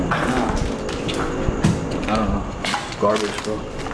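Footsteps crunching over scattered broken wood and rubble on a concrete floor, with several sharp cracks and knocks, and a few murmured words.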